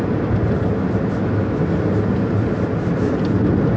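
A car driving up with its engine running, a steady low rumble of engine and tyre noise.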